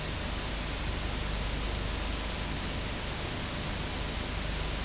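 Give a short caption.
Steady static hiss from an unrecorded stretch of analog videotape, with a faint steady tone and a low hum beneath it.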